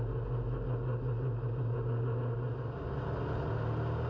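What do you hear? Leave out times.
Engine of a Pure Stock dirt-track race car heard from inside the cockpit, running hard at a steady pitch.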